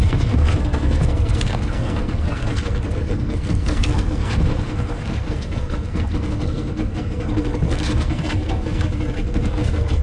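Small fishing boat's engine running steadily: a low rumble under a steady hum.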